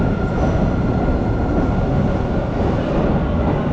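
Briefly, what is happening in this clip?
Subway train running in an underground station.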